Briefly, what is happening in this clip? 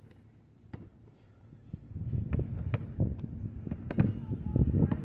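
A basketball bouncing on an asphalt court.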